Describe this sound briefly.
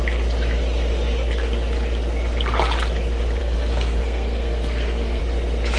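A wooden spoon stirring meat pieces in broth in a metal stockpot: liquid sloshing and swishing, with a few light knocks of the spoon against the pot, over a steady low hum.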